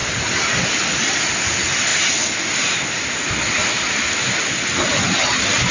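Rough sea surf surging and foaming against the base of a rock cliff, a steady wash of breaking water, with wind buffeting the microphone. The surge grows louder near the end.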